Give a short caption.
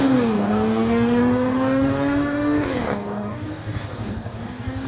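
Audi S5 8T's supercharged 3.0 TFSI V6 with a valved Fi exhaust, accelerating hard through the gears.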